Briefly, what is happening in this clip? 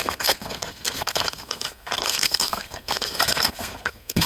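Shiny wrapping paper crinkling and rustling as it is folded and creased around a gift box, with scattered snips and clicks of scissors.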